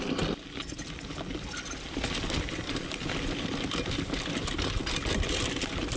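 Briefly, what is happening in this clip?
Mountain bike rolling over a rocky dirt trail: tyres crunching over stones and leaves, with the chain and bike rattling and clicking on the bumps over a steady buzz.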